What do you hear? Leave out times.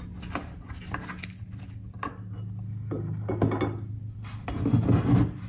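Small metal parts and hand tools clicking, clinking and scraping while an antique electric fire-alarm bell's electromagnet coil assembly is dismantled by hand and its screws and nuts are set down.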